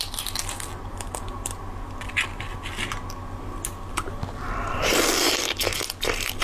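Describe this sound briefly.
Close-miked eating of shellfish: shells being cracked and torn apart, with crunching, biting and chewing.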